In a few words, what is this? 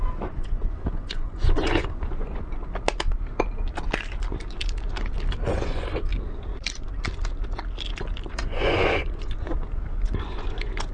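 eggshell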